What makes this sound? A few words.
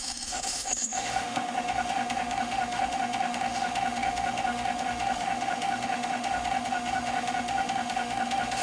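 drill press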